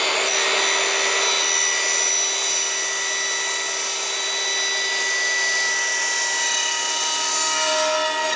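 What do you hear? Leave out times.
Hitachi C10FCH2 10-inch compound miter saw spinning up and cutting through 3-inch PVC sewer pipe, the motor running with a steady high whine; the cut goes cleanly without cracking the pipe.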